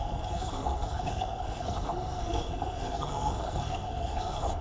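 Steel block plane blade scraping on the wet stone of a slow-turning water-cooled sharpening grinder, grinding its bevel while the blade is moved across the wheel face, over the grinder's steady motor hum. The scraping hiss rises and falls with the strokes and drops away near the end, leaving the hum.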